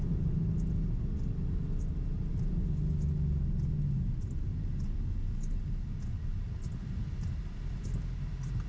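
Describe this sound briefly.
Engine and road rumble inside a Ford Mustang's cabin on the move.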